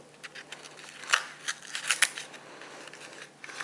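Red paper wrapping crinkling and crackling as a small package is unfolded by hand: a string of short crisp rustles, the loudest about a second and a third in and again around two seconds in.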